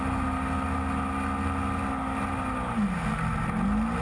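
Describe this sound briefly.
Polaris RZR XP 900 side-by-side's parallel-twin engine running hard, held at high revs.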